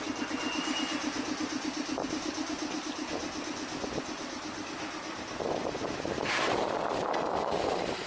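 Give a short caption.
A standing 719-series electric train humming at the platform, a steady low hum with a fast even pulse.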